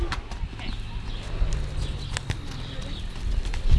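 Hooves of a young Missouri Fox Trotter filly clopping on concrete as she is led at a walk: scattered, irregular sharp strikes.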